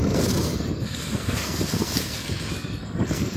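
Wind buffeting the microphone: a loud, uneven low rumble that rises and falls in gusts.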